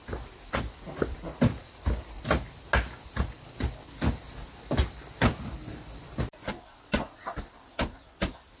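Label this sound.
knocking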